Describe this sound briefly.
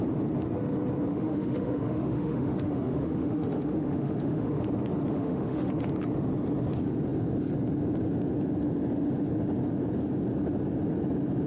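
Jet airliner in flight heard from inside the passenger cabin: the engines and rushing air make a steady, unchanging drone with a strong low hum.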